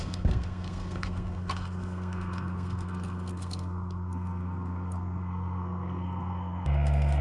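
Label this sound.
boat motor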